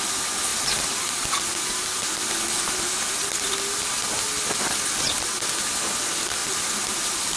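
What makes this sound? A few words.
wooden parts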